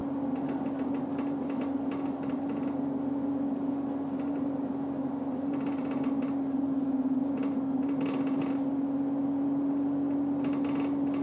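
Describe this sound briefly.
Interior noise of a moving bus: a steady hum throughout, with occasional light rattles and knocks from the cabin.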